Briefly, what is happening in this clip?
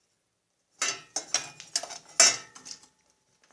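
Light clicks as a nut is run onto a starter solenoid terminal.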